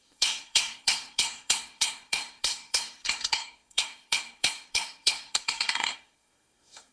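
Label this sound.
hammer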